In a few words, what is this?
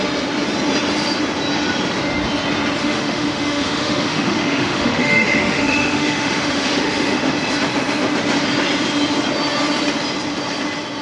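freight train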